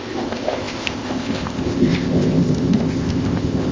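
Wind rumbling on the microphone, with a faint steady low hum underneath.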